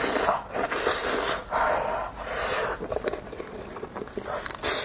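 Close-miked eating of meat from a cooked sheep's head: chewing, sucking and slurping in irregular bursts.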